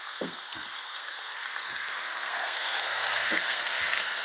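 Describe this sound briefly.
HO scale Kato EMD GP35 model diesel locomotive and its cars running on sectional track.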